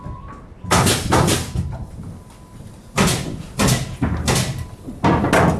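A run of about eight knocks and thumps on wood, coming in three uneven groups.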